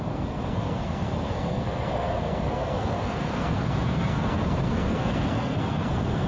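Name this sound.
jet engine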